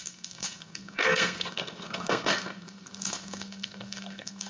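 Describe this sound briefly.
Plastic shrink wrap on a DVD case crinkling and crackling in irregular bursts as it is handled and worked open by hand.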